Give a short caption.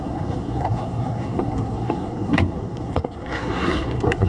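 Hand tools tightening screws.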